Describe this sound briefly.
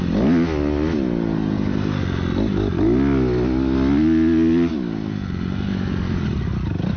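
Motocross dirt bike engine revving up and down repeatedly as it is ridden, with rushing noise.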